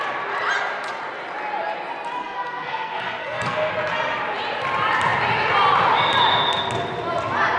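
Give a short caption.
Volleyball rally in a large gym.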